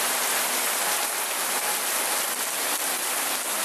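Heavy rain pouring steadily onto a flooded street, with the water hissing and sloshing as a city bus drives through the flood, throwing spray from its wheels.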